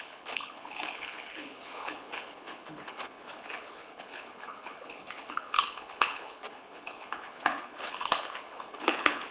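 Close-up eating of deep-fried battered Indonesian snacks (gorengan): crisp crunching bites and chewing full of small crackling clicks, with louder crunches about five and a half and eight seconds in.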